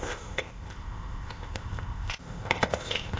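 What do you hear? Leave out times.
Close-up eating sounds: biting and chewing chocolate-coated sweets.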